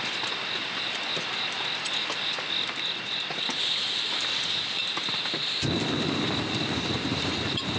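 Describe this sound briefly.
Steady rain falling on a camp shelter, with crickets trilling high and steady.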